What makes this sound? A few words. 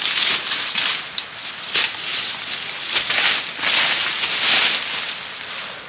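rustling undergrowth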